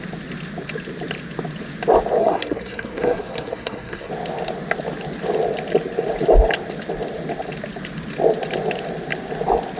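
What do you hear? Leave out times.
Underwater ambience picked up by a camera in its waterproof housing.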